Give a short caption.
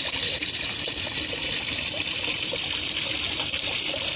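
Steady trickle of running water into a garden pond, a continuous splashing hiss with no pauses.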